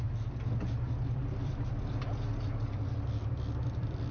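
Fishing boat's engine running steadily under way, a continuous low drone.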